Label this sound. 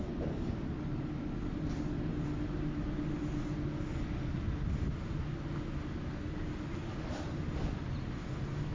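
ambience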